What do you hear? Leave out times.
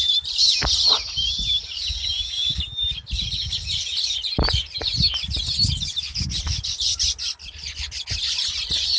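A baya weaver colony chattering at its hanging woven nests: a dense chorus of rapid, high chirps and short sweeping notes.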